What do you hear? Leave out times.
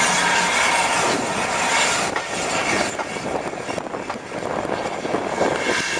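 Wheels of a railway passenger coach running on the track, heard from an open carriage window.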